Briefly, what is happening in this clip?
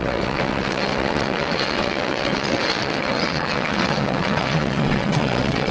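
Tram rolling along street rails.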